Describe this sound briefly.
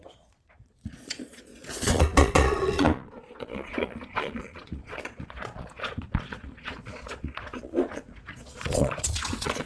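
Close-miked eating of cold naengmyeon.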